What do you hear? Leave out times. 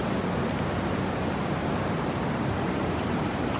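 Swollen, fast-flowing river in flood after a typhoon, rushing with a steady noise.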